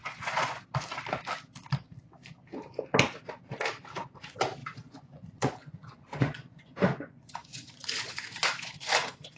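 A cardboard trading-card box being opened and its card packs handled and torn open: irregular crinkling and rustling of pack wrappers with sharp clicks. The rustling is thickest near the end as a pack is torn.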